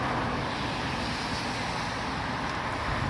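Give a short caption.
Steady rushing noise of gasoline being pumped through a fuel nozzle into a car's tank.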